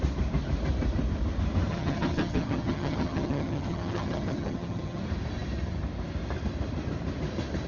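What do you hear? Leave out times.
Freight train cars rolling past at close range: a steady rumble with the rhythmic clickety-clack of wheels over rail joints.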